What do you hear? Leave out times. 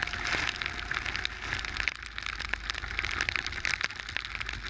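Steady hiss of rain and wheel spray pelting a go-kart's onboard camera on a wet track, with wind rumbling on the microphone. A faint engine note rises and falls underneath.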